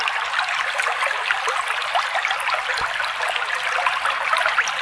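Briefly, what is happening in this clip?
Steady trickling, bubbling water, an even fizzy crackle with no deep sound in it.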